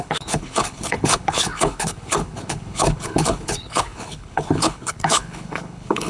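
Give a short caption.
Cleaver slicing lemongrass stalks on a thick wooden chopping board.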